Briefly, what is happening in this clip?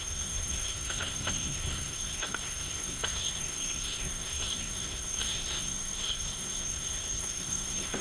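Steady high-pitched drone of rainforest insects, with scattered sharp snaps and rustles of leaves and stems as gorillas move and play in the undergrowth.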